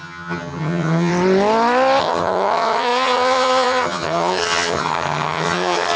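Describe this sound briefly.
Nissan 200SX S13 drift car with a turbocharged stroker CA20DET four-cylinder, revved hard and let off again and again as it drifts, with the tyres squealing.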